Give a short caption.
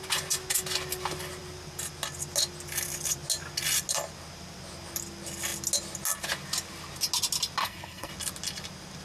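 Mosaic floor tiles clicking and tapping against one another and the floor as they are set by hand into thinset, in irregular bursts of sharp clicks with quiet gaps between.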